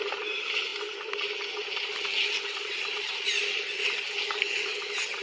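Steady outdoor ambience: a constant low drone and an even high hiss, with faint scattered soft clicks.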